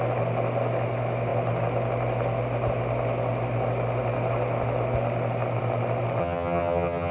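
Steady low mechanical hum with a faint even background noise, unchanging throughout.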